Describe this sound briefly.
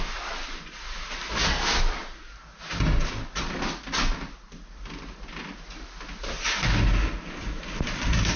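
A large Quick-Deck chipboard panel being handled and pushed up into place against the ceiling.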